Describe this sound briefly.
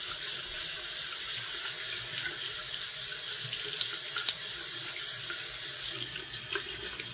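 Bathroom sink faucet running steadily into the basin.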